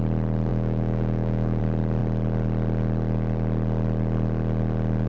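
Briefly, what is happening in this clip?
Skar Audio ZVX-15 15-inch subwoofer driven at about 2,200 watts, well past its 1,500 W RMS rating, playing loud bass.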